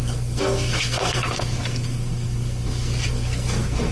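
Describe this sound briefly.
Paper scenery and popsicle-stick paper puppets being handled.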